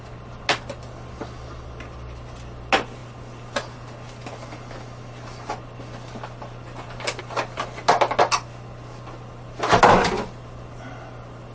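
Scattered knocks and clicks of hand tools being picked up and handled on a workbench, with a quick run of clicks about seven and a half seconds in and a louder rattling clatter about nine and a half seconds in, over a faint steady low hum.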